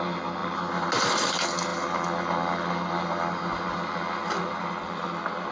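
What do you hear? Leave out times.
Automatic rifle fire in a mobile shooter game.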